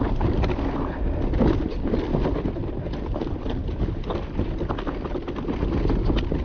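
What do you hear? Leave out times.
Mountain bike rolling fast down a dry, rocky dirt trail: continuous tyre rumble over loose stones with frequent sharp clicks and rattles from the bike and the gravel.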